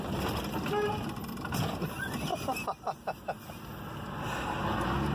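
Road noise inside a moving car, and about halfway through a quick run of about six short car-horn beeps.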